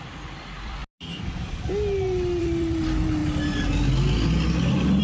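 Bus engine and road noise heard from inside a moving bus, with a brief dropout about a second in. A loud held tone follows and slowly falls in pitch for about two seconds. Near the end the engine's pitch rises as the bus accelerates.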